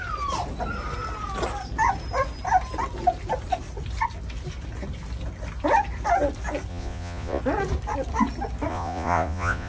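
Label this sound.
puppy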